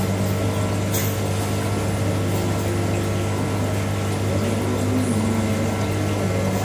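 Steady low electric hum with a faint watery hiss, the background of running aquarium equipment.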